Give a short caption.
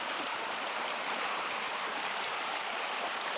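Small rocky stream rushing steadily over stones, a continuous white-water hiss.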